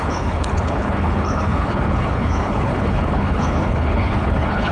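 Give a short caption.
Steady outdoor city hum at a dockside.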